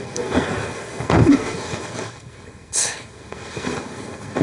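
Bedding rustling as a man sits up from a futon, with a short low vocal sound from him about a second in and a brief breathy hiss near the middle.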